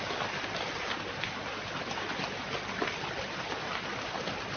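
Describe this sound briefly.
Steady hiss of water in the forest, with scattered light ticks and drips throughout.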